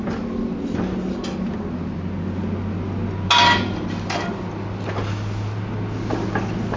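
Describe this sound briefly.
Steel pipe and bar stock clanking as they are handled and set into a cut-off saw's vise.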